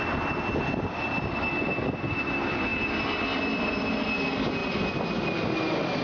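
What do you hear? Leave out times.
Boeing 747 freighter climbing out overhead after takeoff: a loud, steady rush of four jet engines with a high whine, and the whine and the lower tones slowly fall in pitch as the jet passes over.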